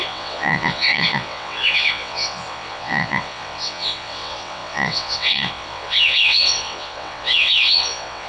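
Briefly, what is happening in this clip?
A chorus of animal calls: many short calls in quick succession.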